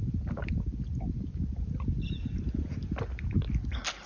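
Wind buffeting the microphone: a steady, gusty low rumble.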